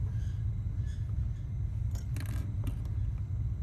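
Steady low hum with a few faint, light clicks and scrapes from hands working around a dental stone cast and pliers on a bench, clustered around the middle.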